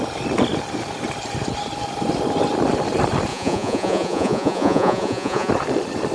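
Wind buffeting the microphone of a moving vehicle, mixed with engine and road noise.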